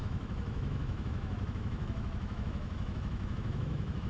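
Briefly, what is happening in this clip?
Motorcycle engine revving up again and again.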